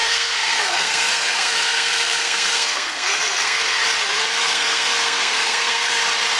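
Handheld electric sanding tool whining steadily as it grinds the powder coating off an aluminium motorcycle wheel rim, its pitch dipping briefly a few times.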